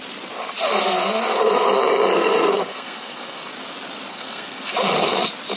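A person snoring in sleep: one long snore lasting about two seconds, then a shorter one near the end. It is snoring at a stage rated still dangerous, from an airway narrowed by the collapsing throat.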